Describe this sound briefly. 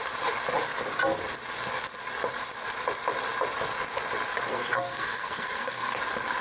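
Chopped tomatoes frying in oil in a pot, sizzling steadily, while a wooden spoon stirs and mashes them, with scattered clicks of the spoon against the pot.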